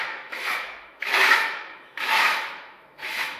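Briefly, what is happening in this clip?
A hand float scraped in strokes over a rough rustic texture coating on a wall.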